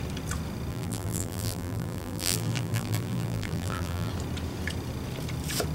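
Tamahagane Japanese kitchen knife slicing thin pieces of apple, its blade tapping lightly on a wooden cutting board now and then. The taps are faint and irregular, a few clicks scattered through.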